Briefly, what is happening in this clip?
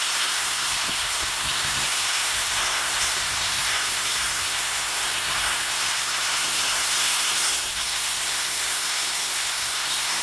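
CNC plasma cutter torch cutting through steel plate.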